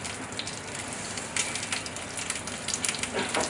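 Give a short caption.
Pigeon breast roasting in a frying pan.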